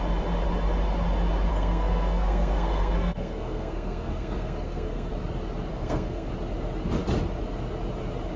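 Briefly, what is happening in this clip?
Cabin sound of a VDL Citea electric bus: a steady low rumble of the ride with no engine note.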